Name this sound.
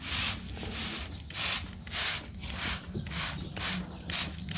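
spray bottle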